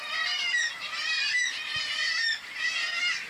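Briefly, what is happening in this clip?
Seabird colony calling.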